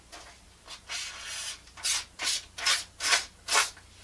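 A dull 1084 high-carbon steel knife edge dragged against a sheet of paper, rasping and tearing it instead of slicing: the sign of a dull edge. One longer stroke comes about a second in, then five short strokes at about two and a half a second.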